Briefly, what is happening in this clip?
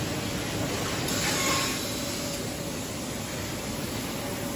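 Steady loud machinery noise of a running steel tube mill.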